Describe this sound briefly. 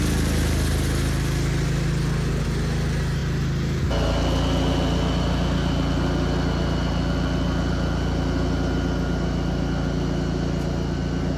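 Kohler engine of a Cub Cadet 106 garden tractor running steadily.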